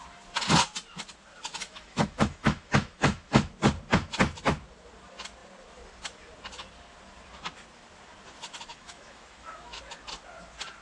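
Hammer striking nails into a timber shed frame: one loud blow, then a quick run of about a dozen blows at roughly four a second, followed by a few scattered lighter knocks.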